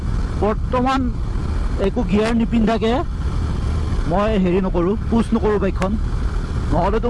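A man talking while riding, over a steady low rumble of wind and engine noise from the moving motorcycle.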